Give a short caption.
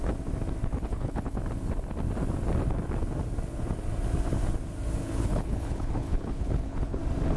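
Mercury outboard motor running steadily at towing speed, with heavy wind noise on the microphone.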